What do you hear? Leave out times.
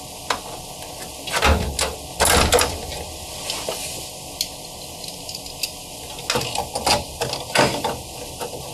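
Scattered clicks and knocks of an air source heat pump's service panels being handled: the hinged electrical panel swung shut and the cover below it taken off.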